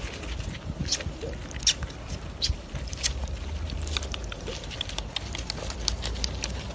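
Great Dane puppies scrabbling around on gravel, with irregular light clicks and scuffs from paws and claws shifting on the stones.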